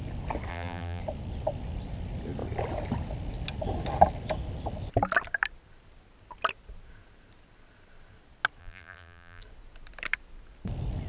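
Water splashing and sloshing around a kayak while a hooked redfish is fought alongside, over a low rumble of wind and water on the microphone. About halfway through, the sound suddenly turns muffled and quiet with scattered sharp clicks as the microphone goes under the water, then the open-air sound comes back abruptly near the end.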